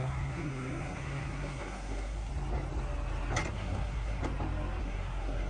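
Caterpillar E120B hydraulic excavator's diesel engine running steadily under load as the machine swings and digs, with two sharp knocks from the bucket about three and four seconds in.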